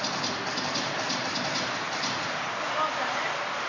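A pack of 1/10-scale 2WD modified-class electric RC buggies racing together, their motors and tyres making a steady wash of noise, with a fast ticking in the first couple of seconds.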